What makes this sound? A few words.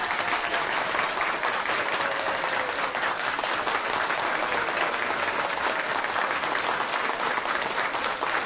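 applause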